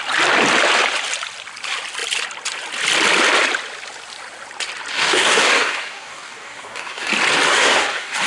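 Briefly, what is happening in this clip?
Rowboat moving through water.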